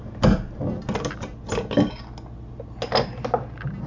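Metallic clicks and clinks of a handheld cylindrical metal bottle opener being worked on a beer bottle's cap, the sharpest click about half a second in, followed by glass and metal knocks as the bottle is set down on the table.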